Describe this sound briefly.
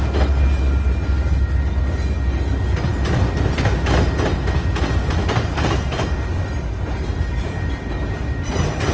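Freight train cars rolling past: a steady clatter of steel wheels over the rail joints, with a thin, steady wheel-flange squeal over it.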